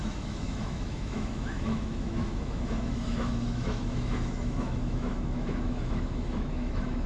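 Class 08 diesel shunter's engine running with a steady low hum as it rolls slowly along the track with coaches, a run of light wheel clicks over the rails in the middle.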